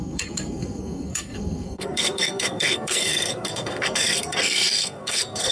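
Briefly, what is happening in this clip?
Butter sizzling in a hot Lodge cast iron skillet while a metal spatula scrapes and taps against the pan, spreading the melting butter. A few sharp taps come first.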